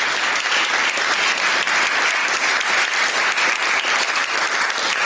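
Audience applauding: many hands clapping at once in a dense, steady stream of claps.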